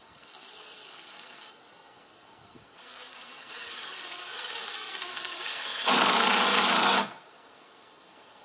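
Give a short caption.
Cordless impact driver driving a screw into a wooden railing. It runs in two spurts of motor whine.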